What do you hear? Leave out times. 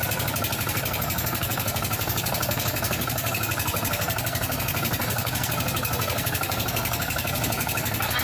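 Engine-driven hookah diving compressor running steadily at a constant speed, pumping air down the divers' hoses.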